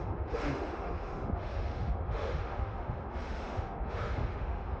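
A hiker's heavy breathing while climbing a trail, hard breaths about once a second over a low rumble.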